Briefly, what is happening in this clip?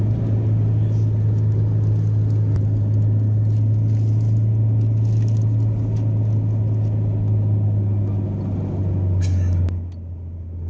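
A moving car's engine and road noise, a steady low drone that steps in pitch a few times.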